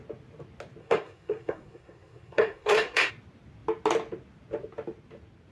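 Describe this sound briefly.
Plastic clicks and knocks from a bagless canister vacuum cleaner as its washed foam filter and clear dust container are handled.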